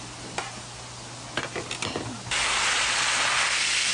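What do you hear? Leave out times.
Pork offal sizzling on a hot grill.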